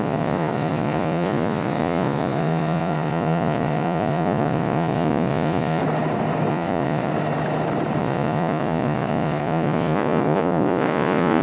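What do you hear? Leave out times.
A vehicle on the move: a steady engine drone with road and wind noise.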